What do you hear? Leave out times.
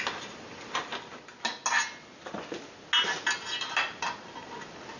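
Irregular light metallic clinks and rattles of hand tools and small screws being handled: a T-handle hex key and screws knocking against an aluminium angle rail and the milling machine table, with a few louder knocks scattered through.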